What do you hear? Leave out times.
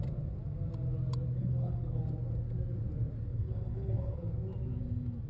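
Citroën Traction Avant 15 Six's straight-six engine idling with a steady low hum, with people talking over it.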